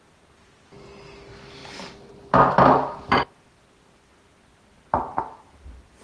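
Sharp kitchen knocks and clinks, like dishes or utensils handled on a counter. There is a quick cluster of them about two and a half seconds in and two more near the end, with a soft hiss before the first.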